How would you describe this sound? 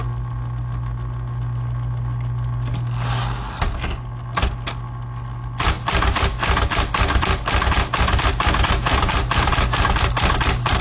Sound effects > Other mechanisms, engines, machines
COMType Sears Electric Twelve, Repetitive Patterns ShaneVincent MKH416 20250519
Repetitive 3-stroke patterns on a Sears Electric Twelve typewriter. Microphone: Sennheiser MKH-416 Microphone Configuration: Mono Recording Device: Zoom H8 Handy Recorder